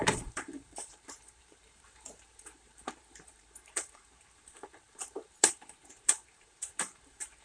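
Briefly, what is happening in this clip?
Eurasian red squirrel cracking and chewing sunflower seeds, a run of irregular sharp clicks as the shells split.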